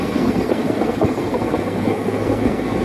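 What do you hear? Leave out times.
Steady road and engine noise inside a van's passenger cabin on the move.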